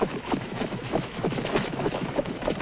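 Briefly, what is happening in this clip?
Irregular knocks and clatter: a few single sharp knocks.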